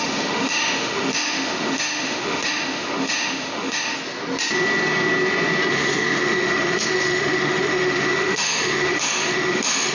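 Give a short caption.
Steady hand-hammer blows on a handled blacksmith's top tool, a punch, held on a red-hot steel claw-hammer head on an anvil.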